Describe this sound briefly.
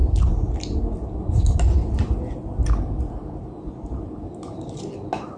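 Close-miked eating: chewing and mouth clicks, with a metal spoon clinking and scraping against a steel bowl.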